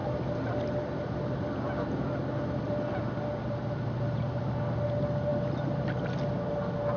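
Steady low outdoor rumble with a constant thin hum throughout. A few faint bird calls, like distant goose honks, come near the end.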